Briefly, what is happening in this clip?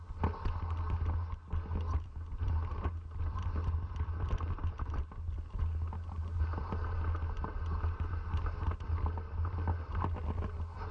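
Mountain bike rolling down a rough dirt singletrack, heard through an action camera: a steady low wind rumble on the microphone with frequent rattles and clicks from the bike over the bumpy ground.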